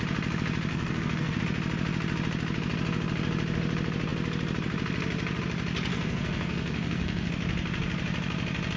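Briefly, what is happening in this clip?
Homemade mini tractor built from a walk-behind tractor, its engine running steadily as it pulls a tine cultivator through the soil.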